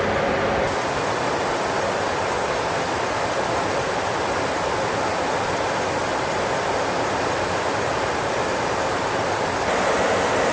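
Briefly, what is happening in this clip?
Steady in-flight cockpit noise of a B-52H Stratofortress: an even rush of airflow and jet engines.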